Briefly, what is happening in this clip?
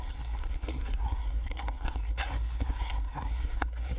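Wind buffeting a helmet camera's microphone as a cyclocross bike is ridden at speed, a steady low rumble, with frequent rattles and knocks from the bike going over rough wet ground.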